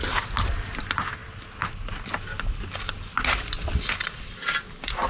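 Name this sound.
knocks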